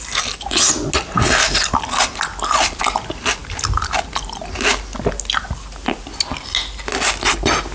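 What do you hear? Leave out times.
Close-miked chewing and crunching of food in the mouth.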